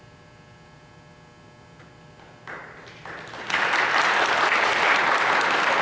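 A faint steady hum, then scattered claps a little under two and a half seconds in that swell about a second later into loud, sustained applause from a crowd.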